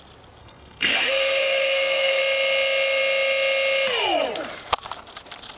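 Golden Motor BLT-650 brushless hub motor spinning up with no load on 20S (about 76 V). About a second in, a whine rises sharply in pitch, then holds steady and high for about three seconds. The pitch then falls away as the motor coasts down, and a single click follows near the end.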